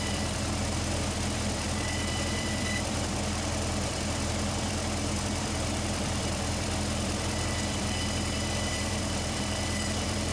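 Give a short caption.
Lincoln SA-200 engine-driven welder running steadily while its exciter armature's commutator is polished with sandpaper on a stick.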